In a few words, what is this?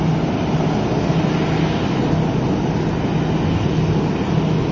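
jet engine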